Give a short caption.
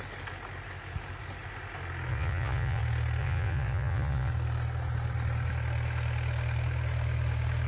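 Mahindra 475 DI tractor's diesel engine running steadily under load while driving a rotavator through the soil.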